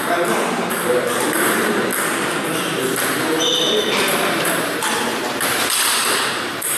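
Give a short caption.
Table tennis balls clicking off bats and tables in rallies, with indistinct voices in a large hall.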